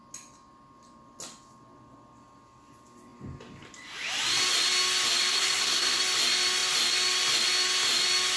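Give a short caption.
A few light clicks.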